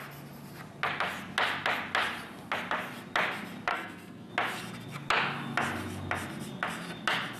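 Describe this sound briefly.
Handwriting: quick clusters of short scratching strokes as questions are written out, with brief pauses between groups of strokes.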